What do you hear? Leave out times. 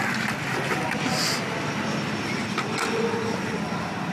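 Skateboard wheels rolling on concrete in a steady rumble, with a few sharp clacks of the board.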